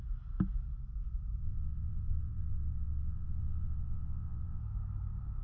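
Ram pickup truck driving slowly, heard from inside the cab: a steady low rumble of engine and tyres on the road, with a single sharp knock about half a second in.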